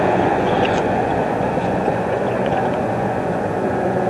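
Compact excavator's diesel engine running steadily at a distance, a low even rumble.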